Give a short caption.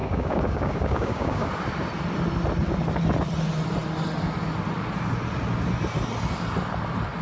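CN GP38-2 diesel locomotives, with EMD 16-cylinder 645 engines, running at low speed with a steady drone.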